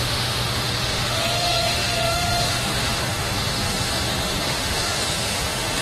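ZOHD Drift RC plane's small brushless motor and propeller whining faintly in flight. The pitch rises about a second in and holds for a second or so, over a steady low rumble.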